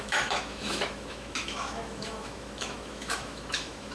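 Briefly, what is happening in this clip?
Chopsticks and spoons clicking and scraping against ceramic rice bowls and plates while eating: a string of sharp, irregular clinks.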